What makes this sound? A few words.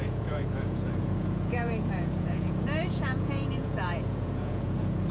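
boat engine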